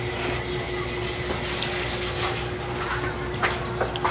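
Close-up eating sounds, a few short smacks and clicks from chewing and picking at fish and rice by hand, the loudest about three and a half to four seconds in, over a steady background hum.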